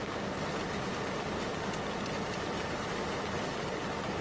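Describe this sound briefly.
Traffic on a rain-soaked road.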